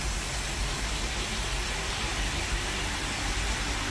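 Steady frying hiss from a stainless steel pan as soaked freekeh is poured onto sautéing onions, chicken gizzards and livers.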